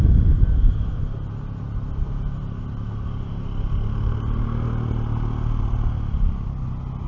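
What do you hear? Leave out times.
Pontoon boat's motor running at low speed, a steady low drone.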